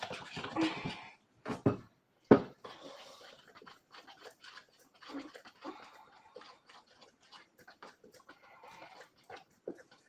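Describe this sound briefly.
Thick jello slime mixture being stirred and squished by hand in a bowl.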